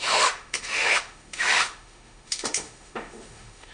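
Sealed cardboard trading-card boxes sliding and rubbing against one another as a stack is shuffled by hand: three rasping swishes about two-thirds of a second apart, then a few light clicks and taps as the boxes are set back down.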